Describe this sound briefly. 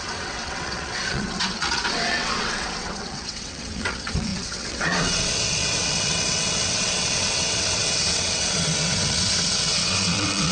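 Automatic drilling and chamfering machine working on a valve lifter, with a steady motor hum under coolant running over the part.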